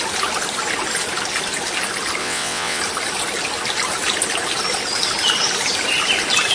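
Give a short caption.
Water trickling steadily.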